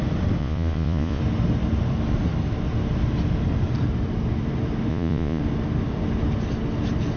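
Make-up air unit running steadily with its burner unlit: an even low rumble with a constant hum.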